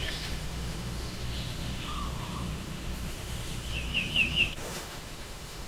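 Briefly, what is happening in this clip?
Wild birds calling in woodland: several short, rapid trills and chirps over a steady low outdoor rumble, with a few sharp clicks.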